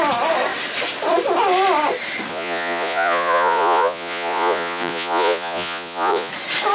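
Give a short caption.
Newborn Labradoodle puppies whimpering and squeaking while nursing: a series of faint, wavering high-pitched cries.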